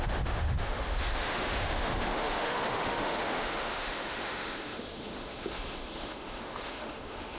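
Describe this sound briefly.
Small waves breaking and washing up a sandy beach.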